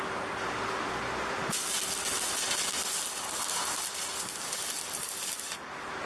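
Stick (arc) welding on a steel bracket: the electrode arc crackles and hisses for about four seconds, starting a couple of seconds in and cutting off sharply, over a faint steady hum.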